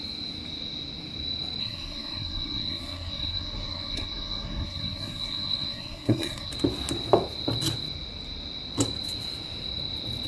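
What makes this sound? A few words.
workbench handling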